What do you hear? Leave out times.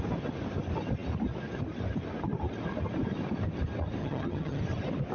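Wind rushing and buffeting over the microphone of a moving motorbike, over steady engine and road noise.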